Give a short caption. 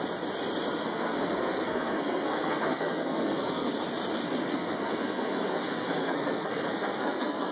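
Mixed freight cars (boxcars, an autorack and lumber-loaded centerbeam flatcars) rolling past, making a steady rolling noise of steel wheels on the rails.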